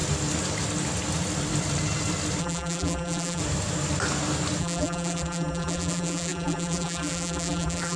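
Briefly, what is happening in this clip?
Thick garlic chili sauce sizzling in hot oil in a pan as a metal spoon stirs it.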